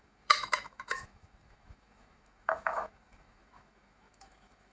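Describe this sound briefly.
Glass jars and mothballs clinking as the jars are handled.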